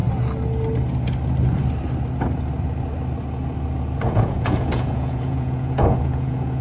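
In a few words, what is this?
garbage truck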